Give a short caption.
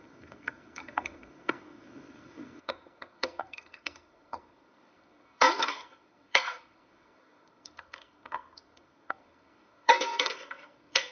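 Glass-and-ice kitchen sounds as a drink is mixed in a champagne flute: syrup concentrate poured from a carton over ice cubes, ice clinking against the glass, cucumber slices dropped in, and lemon juice poured from a glass citrus squeezer. The sharp clinks come in about half a dozen separate groups with quiet between them.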